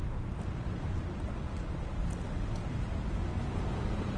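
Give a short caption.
Steady city road traffic.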